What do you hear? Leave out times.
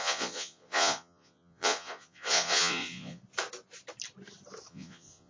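Plastic clicks, clacks and rattles of a Nerf Retaliator blaster being handled, in an irregular run of sharp bursts.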